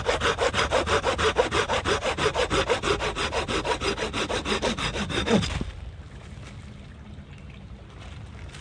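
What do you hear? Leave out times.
Silky folding hand saw cutting through a dead branch with rapid back-and-forth strokes, in two bouts.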